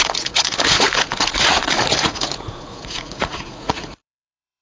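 Crinkly wrapper of a basketball trading-card pack torn open, a dense crackling rustle for about two and a half seconds, followed by a few faint flicks as the cards are handled. The audio then drops out to dead silence a little after four seconds in.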